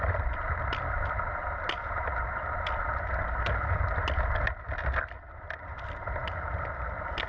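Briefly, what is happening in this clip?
Manual wheelchair rolling on asphalt, a steady rumble carried through the chair's frame.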